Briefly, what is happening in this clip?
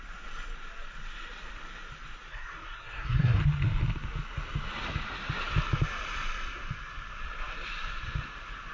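Muffled, steady rushing of water heard underwater through the camera's housing.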